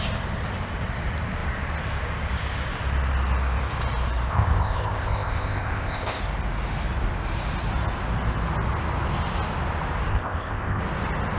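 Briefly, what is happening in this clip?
Street traffic noise.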